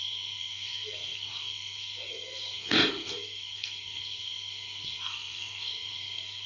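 Small sewing scissors set down on a table with one sharp, loud clack about two and a half seconds in, followed by two faint clicks within the next second, over a low steady background hiss.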